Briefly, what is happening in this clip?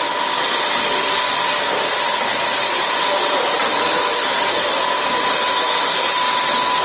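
Steady hiss of steam escaping from the 1895 Worth-McKenzie triple-expansion steam engine.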